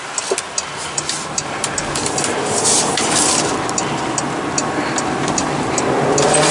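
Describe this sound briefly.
Porsche Cayenne Coupé heard from the cabin.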